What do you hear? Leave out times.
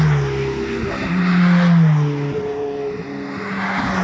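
A convoy of Ferrari sports cars driving past one after another, each engine's pitch dropping as the car goes by, with tyre and wind noise swelling at every pass.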